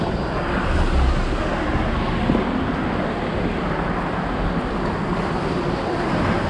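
Wind buffeting the microphone of a handheld camera, a steady rushing rumble over street noise, with a stronger gust about half a second in.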